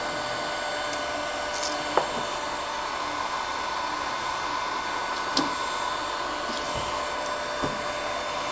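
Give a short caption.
Handheld electric heat gun blowing steadily while heating vinyl wrap film, with a few small clicks and taps.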